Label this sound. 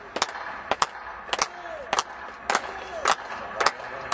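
handclapping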